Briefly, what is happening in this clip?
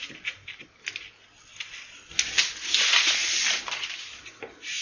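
Rotary cutter slicing through pattern paper on a cutting mat, with the paper rustling.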